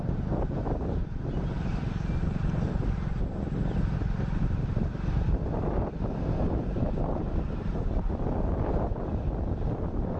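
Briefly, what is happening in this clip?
Wind buffeting the microphone in a steady low rumble while the camera moves alongside the runners.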